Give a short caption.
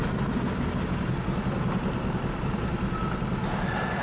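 Motorcycle engine running and accelerating.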